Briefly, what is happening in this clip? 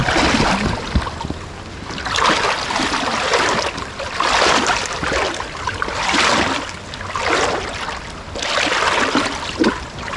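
Water swishing and sloshing with each stride as a person wades waist-deep through a river pool, towing a small loaded raft.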